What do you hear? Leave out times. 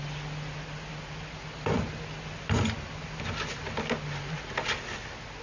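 Orange plastic chainsaw handle and housing parts being handled and set down on a table: scattered knocks and clicks.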